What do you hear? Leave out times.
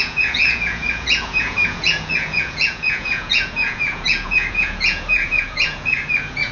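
Male pied cockatiel's courtship whistle.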